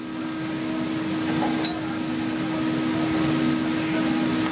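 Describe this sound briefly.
Workshop machinery running steadily and loudly: an even fan-like hiss over a constant hum and a pulsing lower note, with a few faint metallic clicks from tool rings being handled.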